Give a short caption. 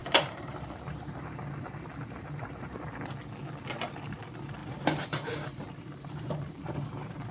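A metal ladle stirring chicken pieces in a pot of boiling broth, knocking and scraping against the metal pot about a dozen times at irregular intervals over a steady bubbling.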